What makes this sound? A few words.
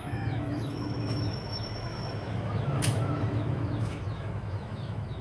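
rooster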